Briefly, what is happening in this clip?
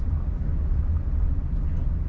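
Steady low rumble of a car driving slowly.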